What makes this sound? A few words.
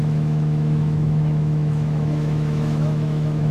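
boat engine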